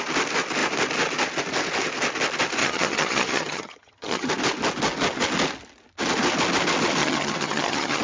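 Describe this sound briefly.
A jug of rocks being shaken hard.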